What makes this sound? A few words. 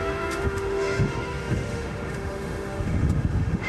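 bell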